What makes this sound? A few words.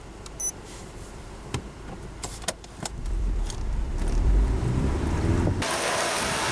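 car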